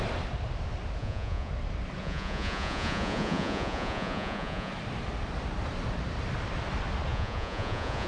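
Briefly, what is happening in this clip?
Ocean surf washing onto the beach, swelling a few times, with wind rumbling on the microphone.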